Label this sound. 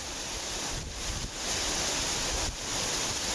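waterfall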